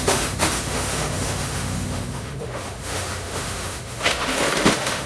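Loose paper and a plastic shopping bag being handled, a few short rustles and crinkles: one pair near the start and another around three and a half to four and a half seconds in.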